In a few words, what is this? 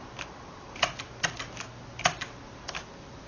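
computer keyboard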